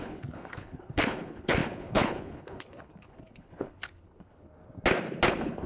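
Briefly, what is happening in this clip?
Pistol shots fired in rapid strings: three long volleys with brief pauses between them. Steel targets ring out with a short metallic ding after some of the hits.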